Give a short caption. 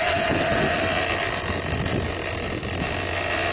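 Boat engine running under way, with wind on the microphone and water rushing along the hull.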